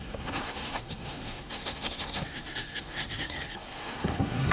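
Soft detailing brush scrubbing glossy piano-black car interior trim with interior cleaner: a quick run of light, scratchy brush strokes that stops about a second before the end.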